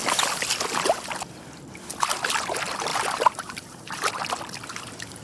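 Water splashing and sloshing in short spells as cleaned crab halves are swished back and forth and rinsed in shallow bay water.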